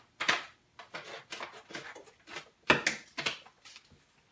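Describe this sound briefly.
Scissors snipping paper and paper sheets being handled.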